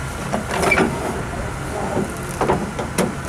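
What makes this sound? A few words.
lowering device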